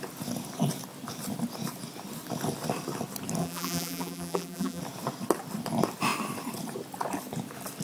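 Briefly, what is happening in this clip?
English bulldog licking a plastic bottle: faint, irregular wet licks and tongue smacks.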